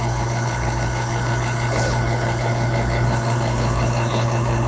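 Electric vacuum pump running with a steady hum, drawing the air out of a vacuum chamber that holds wood blanks submerged in stabilizing resin.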